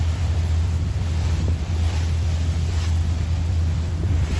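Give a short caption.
A marine police patrol boat's engine running under way with a steady low drone. Heavy wind buffets the microphone over the rush of waves and spray.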